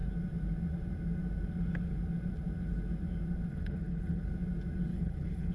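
Steady low rumble inside the cabin of a Boeing 737-700 taxiing on the ground, its CFM56 engines at low taxi power, with a couple of faint ticks in the middle.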